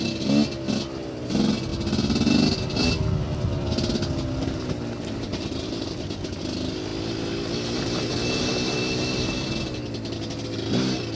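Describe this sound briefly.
GPXMoto TSE250R 250cc dirt bike engine, heard from the moving bike, repeatedly revving up and dropping back as the rider works the throttle and gears along the trail.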